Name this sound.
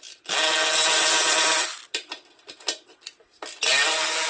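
cordless ratchet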